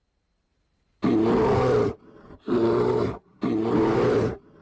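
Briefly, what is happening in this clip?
Bears calling during mating.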